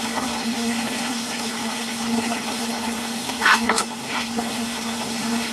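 Steel bolts being threaded by hand into a drill press's cast iron base: a few short metal clicks and scrapes about three and a half seconds in, over a steady low hum.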